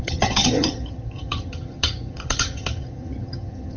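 Close-up eating sounds: irregular sharp clicks and smacks, several in quick succession about half a second in and more spread out after, from eating and picking at snow crab legs.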